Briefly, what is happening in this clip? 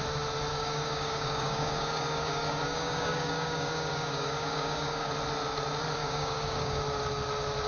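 A drone's electric motors and propellers, heard from the camera on board, whining steadily in flight at one held pitch that shifts slightly a few times, over a low rumble.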